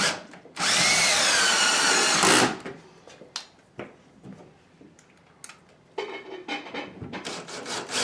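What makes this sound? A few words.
cordless drill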